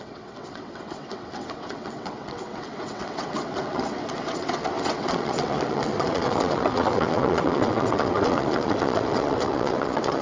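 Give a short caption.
Steam-hauled passenger train passing close by, its wheels clicking over the rail joints. It builds as the train approaches, stays loud while the coaches go by.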